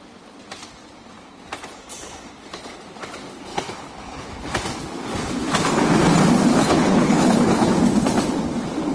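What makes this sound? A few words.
train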